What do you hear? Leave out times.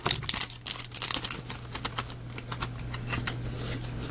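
Foil booster pack of Japanese Pokémon cards being torn open and crinkled.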